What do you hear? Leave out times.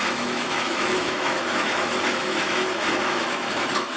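Bench grinder with a fine wire wheel running steadily as small steel plane parts are held against it: a continuous scratching hiss over the motor's hum, wire-brushing rust off the parts.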